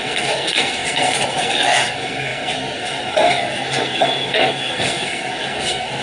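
Wire whisk clinking and scraping against a stainless-steel bowl while besan pakora batter is mixed: a handful of sharp metal clinks, the loudest about three seconds in, over a steady background hiss.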